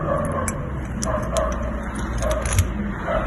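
Gold-tone metal jewelry clinking and jingling lightly as the pieces are handled and knock against each other, a scattering of small sharp clinks.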